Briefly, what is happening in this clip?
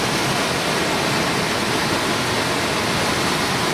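Creek in flood after heavy rain: fast muddy floodwater rushing and churning through an eroded gully, a steady, unbroken rush of water.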